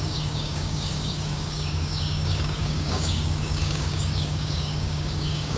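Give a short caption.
Cedar waxwings calling.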